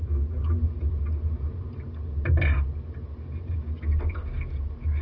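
Low steady rumble of wind and water around a small fishing boat, with one brief knock about two seconds in.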